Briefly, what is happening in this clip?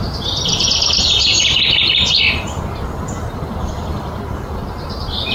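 Birds calling: several short, rapid trills.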